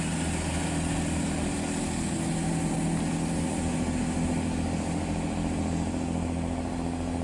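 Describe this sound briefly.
Diesel passenger train running past on the main line: a steady engine drone with several held tones under wheel and rail noise.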